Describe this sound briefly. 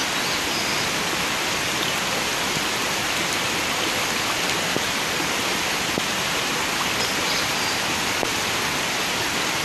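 Steady rain falling on the standing water of a flooded rice paddy, an even hiss. A few sharp ticks stand out.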